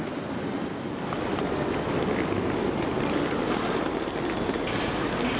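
Train running on rails, a steady rumble that grows louder about a second in.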